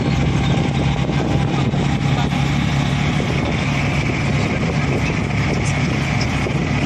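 Auto-rickshaw engine running steadily as the three-wheeler drives along the road, a constant low hum mixed with wind and road noise.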